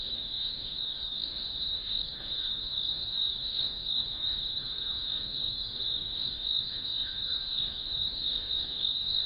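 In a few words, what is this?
insects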